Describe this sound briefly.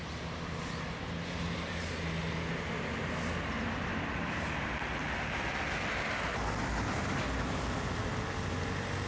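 Street traffic noise.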